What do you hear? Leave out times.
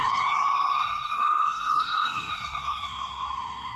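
Ambulance siren on a wail setting.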